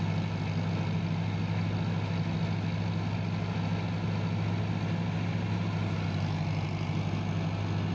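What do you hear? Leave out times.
Tractor-powered rice thresher running steadily, its blower throwing chopped straw and chaff out of the spout: a constant low hum under a broad rushing noise.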